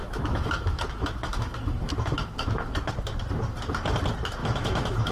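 Birds calling, with scattered light clicks and ticks at irregular intervals over a low background rumble.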